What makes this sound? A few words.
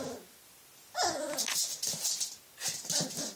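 puppy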